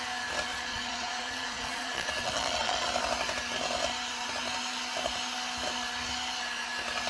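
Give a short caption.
Electric mixer whipping mashed potatoes in a pot: a steady motor whine with scattered knocks of the beaters against the pot.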